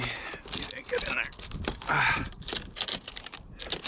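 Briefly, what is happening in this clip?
Steel pry bar working against old asphalt shingles and gutter metal: scattered knocks and scrapes.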